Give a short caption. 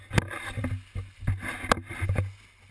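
Wind buffeting a GoPro's microphone and knocks from handling the camera on a boat hook.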